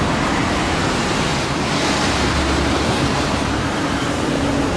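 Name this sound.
motorcycle engine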